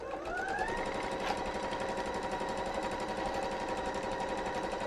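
Electric sewing machine stitching. The motor's whine rises in pitch as it speeds up over about the first second, then holds steady with a fast, even needle rhythm.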